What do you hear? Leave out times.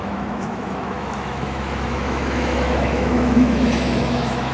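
A motor vehicle engine passing on the road.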